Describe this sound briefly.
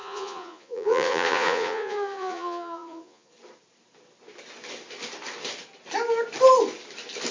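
Wrapping paper crinkling and tearing as a present is unwrapped by hand, in short crackles and rustles. Over it come several drawn-out voice sounds that fall in pitch, like long 'ooh's.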